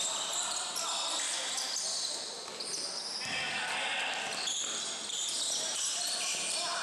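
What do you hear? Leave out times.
Basketball game in a gymnasium: a ball bouncing on the court, shoes squeaking and players and spectators shouting, echoing in the hall.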